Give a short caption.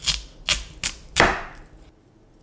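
Kitchen knife slicing a daikon radish into thick rounds on a cutting board.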